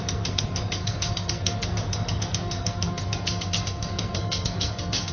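EMD diesel-electric locomotive idling at a standstill: a steady low rumble with a fast, even clatter of about seven beats a second. It cuts off suddenly near the end.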